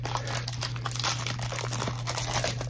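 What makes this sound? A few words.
card pack wrapper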